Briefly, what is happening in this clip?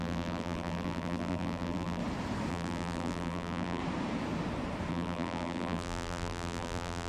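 Loud, steady rushing of a waterfall running higher than normal after two days of rain.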